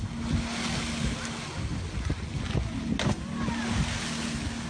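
Humpback whale slapping the water with its long pectoral fin: two sharp cracks about three seconds apart, over wind and sea noise and a boat engine's steady hum. Fin slapping of this kind is a warning to keep away.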